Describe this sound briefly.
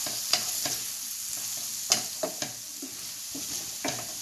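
Chopped onions and peppers sizzling in a stainless steel sauté pan while a wooden spoon stirs them. The spoon scrapes and knocks irregularly against the pan over the steady hiss of the frying.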